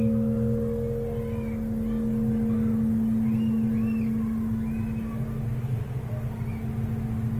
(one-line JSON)
{"title": "Rue du Maréchal Foch, Brillon, France - Brillon (Nord) - église St-Armand", "date": "2021-03-15 14:00:00", "description": "Brillon (Nord)\néglise St-Armand\nTintement cloche grave", "latitude": "50.44", "longitude": "3.33", "altitude": "20", "timezone": "Europe/Paris"}